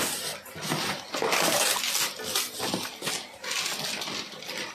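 Plastic fish-transport bags crinkling and rustling as they are handled and lifted out of a carton, with irregular sharp crackles.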